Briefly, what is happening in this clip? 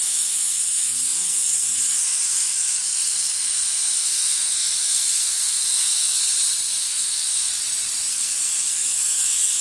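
Steady high hiss of compressed air from the atmospheric plasma surface-treatment nozzle on a CNC gasket dispensing machine, running as the head traces the part.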